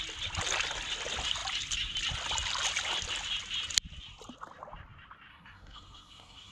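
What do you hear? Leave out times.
Hands splashing and sloshing in shallow muddy floodwater at the mouth of a mesh net trap, many short irregular splashes.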